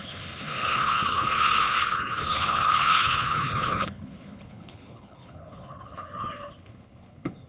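Water spraying from a pistol-grip garden hose nozzle onto a saucer of wet sand: a steady hiss for about four seconds that cuts off suddenly. Faint chicken clucks follow near the end.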